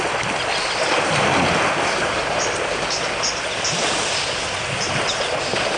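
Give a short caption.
African elephants splashing and sloshing in a waterhole: a steady wash of water noise mixed with wind on the microphone.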